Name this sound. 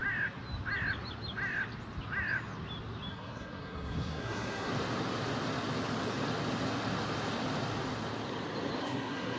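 bird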